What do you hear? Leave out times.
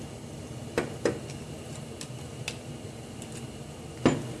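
Steel pliers clicking and tapping against a thin aluminum strip held in a gas stove burner's flame.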